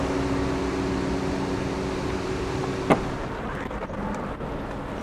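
A car idling with a steady hum, then one sharp click about three seconds in as the car door is opened; after it the sound turns quieter and duller, as heard from inside the cabin.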